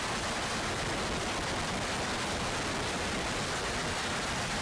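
Loud, steady storm noise: wind and driving precipitation beating down hard.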